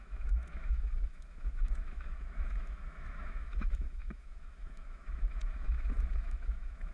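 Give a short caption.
Rumble and rattle of a Scott Gambler downhill mountain bike descending a rocky gravel trail, heard through a helmet-mounted GoPro HERO3 housing, with wind buffeting the camera.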